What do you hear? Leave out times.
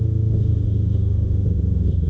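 Kawasaki Ninja 300 parallel-twin engine with a custom exhaust, heard from the rider's seat while riding.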